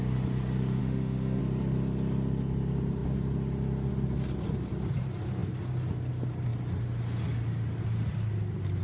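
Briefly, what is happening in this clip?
Tuk tuk engine running steadily, heard from the open passenger compartment while riding in traffic.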